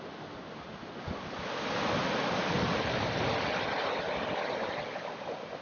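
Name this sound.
wind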